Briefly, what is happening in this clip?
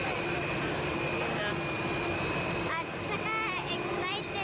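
Crowd chatter: many people talking at once in a queue, over a steady mechanical hum with a thin high whine that runs unbroken throughout.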